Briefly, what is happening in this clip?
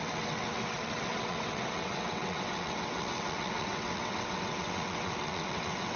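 Steady mechanical hum and rumble of trains at a railway station, even in level throughout, with no build-up as the distant electric multiple unit approaches.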